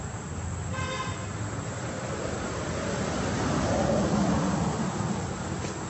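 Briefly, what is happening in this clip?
Road traffic running in the background.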